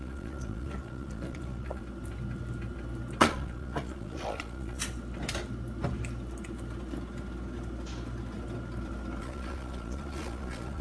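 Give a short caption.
Tomato sauce with eggplant and onion simmering in a pot: faint liquid bubbling with scattered sharp pops and clicks, the odd knock of a wooden stirring spoon, over a steady faint hum.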